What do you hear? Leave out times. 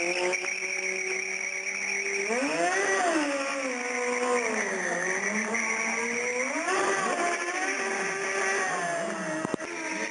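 A stunt sport motorcycle's engine revving up and down repeatedly.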